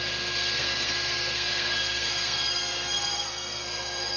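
Table saw with a ripping blade running steadily as it rips a strip off a 3/4-inch pine board fed along the fence; a few higher tones join about two seconds in.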